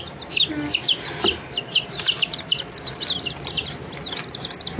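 A box of week-old and two-day-old chicks peeping without pause: a rapid string of high cheeps, each falling in pitch, several a second.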